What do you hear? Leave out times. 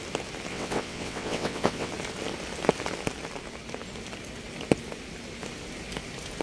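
Rain falling steadily: a soft hiss with separate drops heard as sharp ticks.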